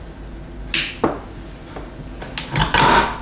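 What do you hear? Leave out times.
Scattered taps, knocks and rustles of handling on a stone work board.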